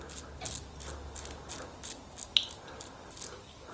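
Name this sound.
safety razor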